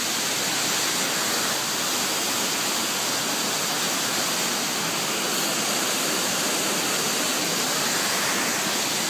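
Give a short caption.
Torrential hurricane rain and wind making a steady, dense hiss.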